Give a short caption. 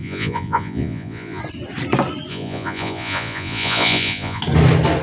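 Chickens pecking grain from a small plate: scattered light taps of beaks on the plate.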